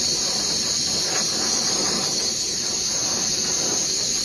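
Small handheld torch flame hissing steadily as it heats shrink tubing over soldered wire connections.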